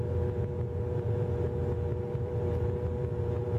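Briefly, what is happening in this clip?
Bombardier Q400's Pratt & Whitney PW150A turboprops and propellers heard from inside the passenger cabin on final approach with the landing gear down: a loud, steady drone with a held mid-pitched tone over a low rumble.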